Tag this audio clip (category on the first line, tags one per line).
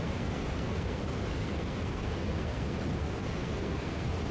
Sound effects > Natural elements and explosions
Albi
France
FR-AV2
hand-held
Mono
morning
water